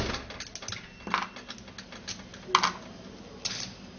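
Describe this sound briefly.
Dried uyayak (aidan fruit) pods being snapped into pieces by hand.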